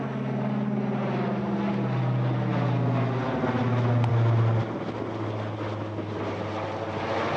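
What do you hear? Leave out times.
Boeing B-29 Superfortress's four Wright R-3350 radial engines and propellers droning in a low flypast.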